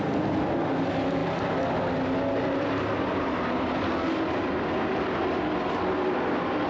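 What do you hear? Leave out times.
A field of dirt-track race trucks running at racing speed, several engines overlapping in a steady loud drone with their notes wavering up and down as the trucks circle the oval.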